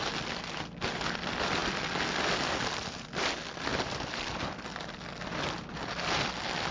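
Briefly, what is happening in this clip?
Plastic mailer bag and the plastic garment bags inside crinkling and rustling steadily as hands open the package and rummage through it, with a few brief pauses.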